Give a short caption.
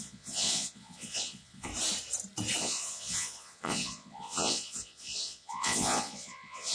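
Metal spatula scraping and clanking against a black kadai as peeled field beans are stir-fried in oil.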